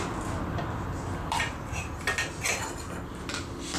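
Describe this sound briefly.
Light metal clinks as a screwdriver and a washer are worked off the drive shaft in a MerCruiser Alpha One Gen II outdrive's upper housing.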